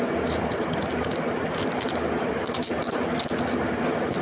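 Scattered clicks and scrapes of kitchen utensils over a steady low hiss, with a cluster of sharper clicks a little past halfway.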